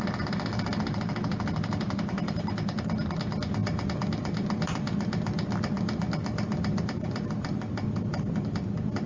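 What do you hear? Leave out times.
Small model horizontal mill steam engine running slowly as it winds down, giving a faint, rapid clicking from its piston and valve gear.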